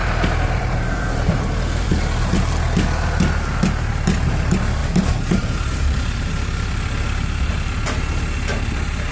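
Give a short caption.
A steady low engine-like hum.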